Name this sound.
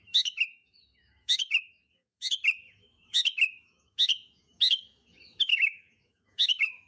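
bulbul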